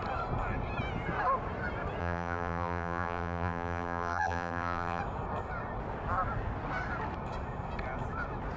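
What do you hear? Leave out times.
Geese honking, short calls repeated throughout, often several close together.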